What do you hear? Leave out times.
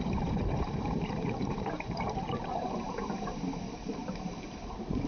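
Scuba diver breathing through a regulator underwater.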